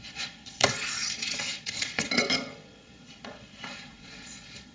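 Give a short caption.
Small metal tools clinking and rattling on a workbench in a handful of short bursts as they are handled and put down.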